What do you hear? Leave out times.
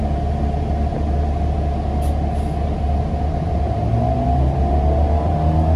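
NABI 42 BRT transit bus engine and drivetrain heard from inside the passenger cabin, running steadily with a whine over a low hum.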